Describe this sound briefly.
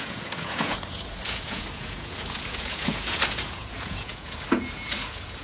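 Dry thorny brushwood and twigs rustling and crackling as they are handled and piled, with irregular sharp snaps of breaking sticks.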